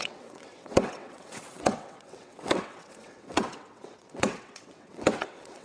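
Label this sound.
wood chopping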